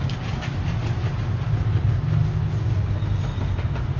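A steady low hum, with light clicks and taps over it in the first second or so.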